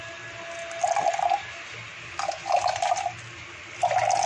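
Wet ground coconut squelching as it is pressed with a spoon against a plastic strainer, in three short spells about a second and a half apart, with coconut milk dripping through into the bowl below.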